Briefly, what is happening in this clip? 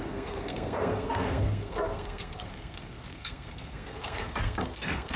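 Chicken pieces sizzling and crackling on a De'Longhi electric grill, with many small pops.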